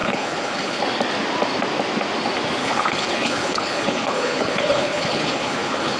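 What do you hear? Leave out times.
Outdoor forest ambience.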